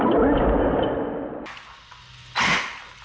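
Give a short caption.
An electric RC monster truck's motor and drivetrain spin up briefly as the throttle is pulled.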